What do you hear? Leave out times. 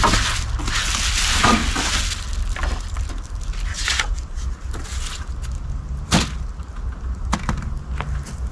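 Foil-faced bubble insulation rustling and crinkling as it is handled and laid out on a wooden pallet, with a few sharp knocks and taps.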